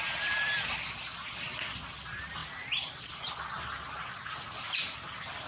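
Birds chirping: a handful of short, sharp high chirps and whistles over a steady outdoor hiss, the loudest about four and a half seconds in.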